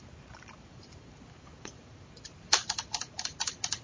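Computer keyboard keys clicking. A few faint clicks at first, then a rapid run of sharp key clicks, about six a second, starting about two-thirds of the way in.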